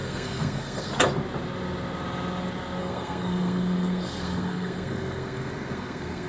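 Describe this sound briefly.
Kobelko HD crawler excavator's diesel engine running steadily under hydraulic load while digging and swinging buckets of soil.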